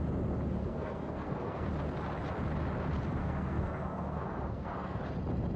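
Wind buffeting the microphone of a moving vehicle, over a steady low engine and road rumble.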